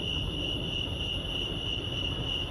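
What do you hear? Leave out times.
Crickets chirping in a continuous, steady high trill, over a low background rumble.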